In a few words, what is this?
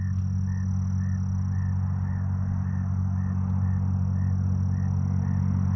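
engine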